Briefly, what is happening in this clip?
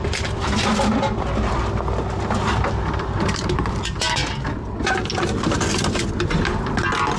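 TOMRA reverse vending machine running with a steady hum as cans and plastic bottles are pushed into its intake.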